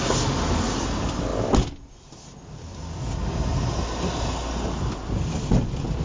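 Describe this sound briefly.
Road traffic rumbling past, swelling and fading, with a few sharp knocks or clicks.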